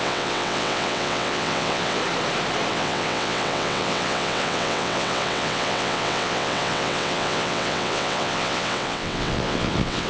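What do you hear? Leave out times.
Steady rushing noise of a boat running underway, with a faint steady hum.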